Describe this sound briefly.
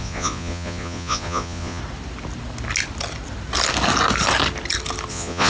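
A person chewing and biting food.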